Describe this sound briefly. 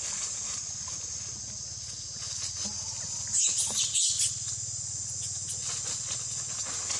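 Long-tailed macaques on dry leaf litter.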